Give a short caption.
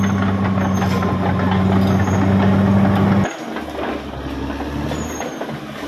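Caterpillar D6R XL bulldozer's diesel engine working.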